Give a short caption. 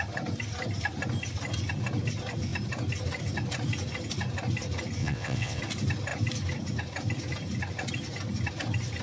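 Automatic small-sachet packing machine running steadily, a continuous low mechanical hum with fast, even ticking from its working parts.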